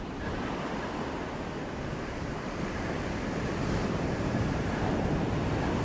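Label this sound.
ocean waves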